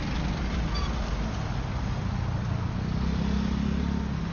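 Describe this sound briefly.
Road traffic: motorcycles and cars passing at close range, engines and tyres running steadily.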